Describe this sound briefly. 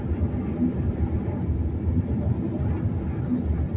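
Steady road noise inside a car's cabin at highway speed: a low rumble of tyres on concrete pavement and the engine running.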